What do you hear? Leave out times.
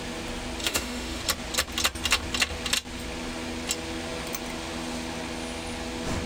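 Steady hum of workshop machinery.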